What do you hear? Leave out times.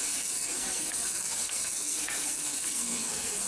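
Steady, high-pitched hiss of outdoor background noise, with faint distant voices and a few small clicks.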